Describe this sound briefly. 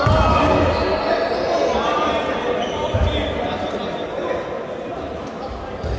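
Badminton in a sports hall.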